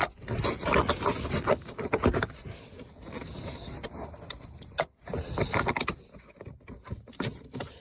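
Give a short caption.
Irregular knocks, clicks and rustling of hands working around a car seat and its trim while a seatbelt is fitted.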